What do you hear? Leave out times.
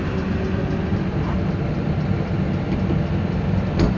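An engine idling steadily, with a few sharp metal clicks from the service body's compartment latches and doors.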